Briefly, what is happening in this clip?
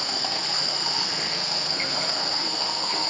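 Steady high-pitched insect chorus in the forest undergrowth, two unbroken buzzing tones held throughout, with a few soft clicks or rustles.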